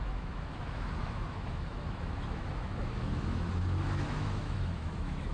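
A motor vehicle driving past, its engine note swelling to its loudest about three and a half seconds in, over a steady low traffic rumble.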